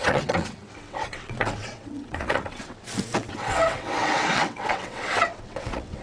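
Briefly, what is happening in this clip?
Solar panel on aluminium mounting feet scraping and knocking against a van's ribbed metal roof as it is pushed into position: irregular clicks and rubs.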